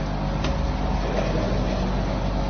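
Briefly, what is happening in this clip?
Automatic vertical form-fill-seal packing machine running while bagging potato chips: a steady mechanical hum with a few sharp clicks from its working cycle.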